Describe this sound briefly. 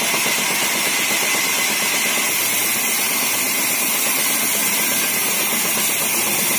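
Vertical band saw running, its blade ripping lengthwise through a heavy wooden beam as it is fed along the table. The sound is a steady, high-pitched rushing noise that does not let up.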